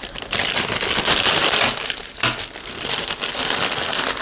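Plastic packaging bag of mounting hardware crinkling as it is handled and opened, in irregular bursts, with one sharp click about two and a half seconds in.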